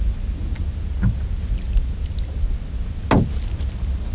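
Handling knocks on a small fishing boat as a hooked perch is reeled in and lifted aboard: one sharp knock a little over three seconds in, the loudest, with fainter knocks before it and near the end, over a steady low rumble.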